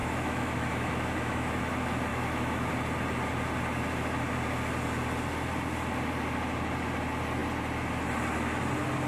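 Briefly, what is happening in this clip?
SANY STC300TH truck crane's diesel engine running steadily.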